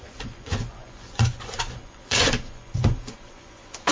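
A cardboard trading-card hobby box being handled and set down on a table: a string of separate knocks and thumps, with one longer scraping sound about two and a half seconds in.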